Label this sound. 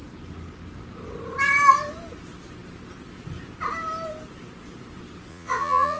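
cat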